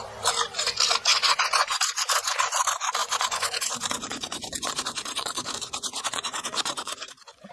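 Hand-powered (non-electric) drill boring a twist bit into a workpiece clamped in a bench vise: fast, rhythmic scraping of the bit cutting, stopping near the end as the bit is lifted out.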